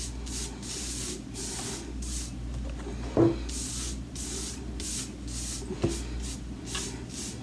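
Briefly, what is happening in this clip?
A hand brushing loose glitter across a board: a run of soft, quick swishes.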